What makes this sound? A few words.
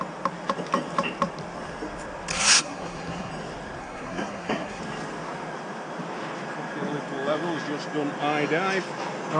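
trowel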